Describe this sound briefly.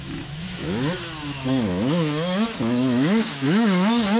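Mini dirt bike engines revving up and down in quick, repeated throttle blips as the bikes ride a rough trail.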